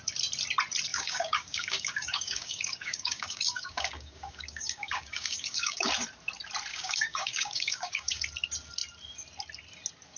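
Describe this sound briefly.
Water splashing and dripping as a red plastic motorcycle lamp lens is scrubbed by hand in a pot of soapy water.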